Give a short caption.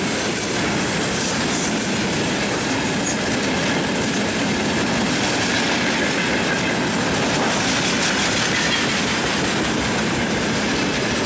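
Freight train of rail tank cars rolling past close by, wheels clacking on the rails.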